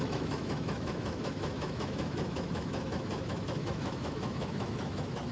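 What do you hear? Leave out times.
Grain bin auger running loudly, with grain pouring through the floor well into the turning flighting: a dense, steady mechanical rattle and rush.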